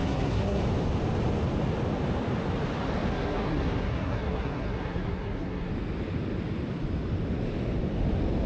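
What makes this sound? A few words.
ocean waves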